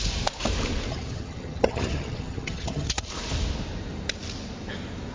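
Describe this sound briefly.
Bamboo kendo swords (shinai) cracking sharply against each other and against armour in quick exchanges.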